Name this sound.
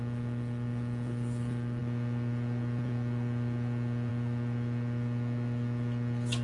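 mains hum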